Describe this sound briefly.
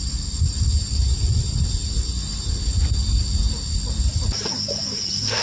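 Insects droning steadily in high continuous tones, with a low fluctuating rumble underneath.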